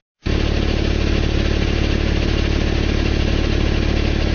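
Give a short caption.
Irrigation boom spraying water in strong wind: a steady rushing hiss over a continuous low machine hum.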